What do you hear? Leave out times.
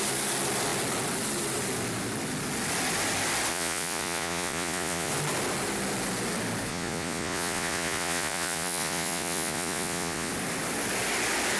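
Several small pit-bike engines revving hard as the riders lap an indoor kart track.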